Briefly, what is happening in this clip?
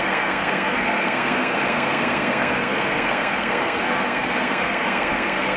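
Electric food processor running steadily with a faint whine, its blade mixing flour, sugar and shortening for a lemon bar crust.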